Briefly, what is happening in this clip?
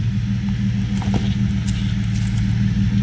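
Fifth-generation Toyota 4Runner engine running at low, steady revs, slowly growing louder.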